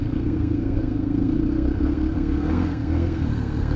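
Yamaha TT-R230 dirt bike's single-cylinder four-stroke engine running under way at fairly steady revs, the note wavering a little about three seconds in. It is heard from a microphone inside the rider's helmet.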